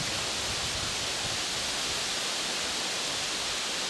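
Steady, even hiss with no distinct events standing out.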